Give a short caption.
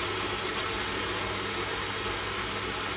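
Electric blender running, blending a thick banana, avocado and yogurt smoothie.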